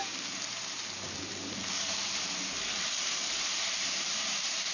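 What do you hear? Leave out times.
Finely chopped shallot frying in olive oil in a cast-iron skillet, stirred with a silicone spatula: a steady hissing sizzle.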